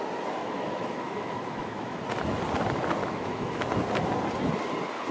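Strong gusty wind rumbling over the microphone, with a steady high whine underneath and a few sharp clicks.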